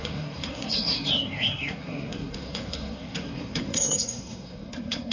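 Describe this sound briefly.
Male blue-crowned hanging parrot (serindit) calling.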